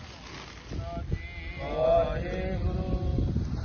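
A voice chanting a prayer, coming in about a second in with drawn-out, wavering held notes.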